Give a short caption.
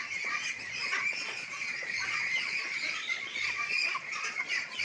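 A flock of month-old hybrid ducklings calling together: a dense, unbroken chorus of high-pitched peeps, many overlapping, with no pause between them.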